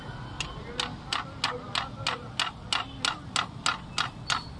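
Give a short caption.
Metal spatula chopping chicken on a flat iron griddle.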